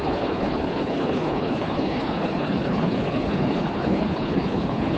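Steady rush of ocean surf breaking and washing up a shallow sandy beach.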